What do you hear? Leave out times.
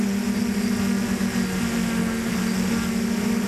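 DJI Flamewheel 450 quadcopter's four brushless motors and propellers, heard from a camera mounted on the frame, giving a loud, steady multi-tone hum. The pitch steps up and down several times as the motors change speed to steer and hold the aircraft in flight.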